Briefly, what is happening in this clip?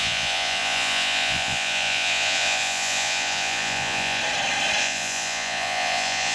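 Steady rushing outdoor noise of a city street, the even hum of traffic and distant engines, with no distinct events.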